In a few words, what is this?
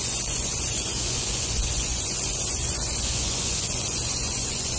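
insect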